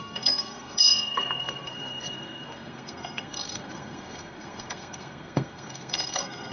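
A steel ratchet and socket clinking against metal in an engine bay as they are fitted onto a bolt. Two sharp ringing clinks come near the start, the second ringing on for over a second, then a few lighter knocks and clicks near the end.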